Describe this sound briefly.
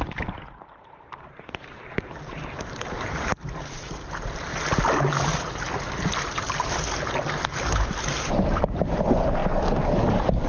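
Wind buffeting the microphone over the slosh of water and waves around a small boat heading out through the surf.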